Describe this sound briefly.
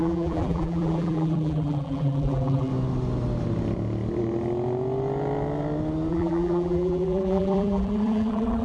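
Yamaha FZ6's inline-four engine heard from the rider's seat under way, its pitch climbing and dropping sharply again and again as it is accelerated and shifted up through the gears.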